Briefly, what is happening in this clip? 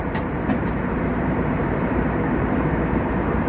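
Steady cabin noise of an airliner in cruise flight, heard inside the cabin: a constant rush of engine and airflow noise.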